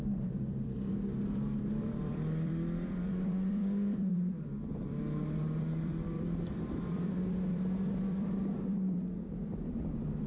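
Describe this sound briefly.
Pontiac Solstice race car's engine heard from inside the cabin, driven hard on track: the engine note climbs and falls in pitch again and again with acceleration and slowing.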